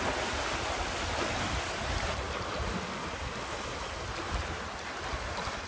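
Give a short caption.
Wind buffeting the microphone over the rush of water along the hull of a small sailboat making about 7 knots through choppy sea.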